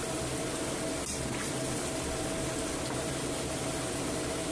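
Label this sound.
frying pan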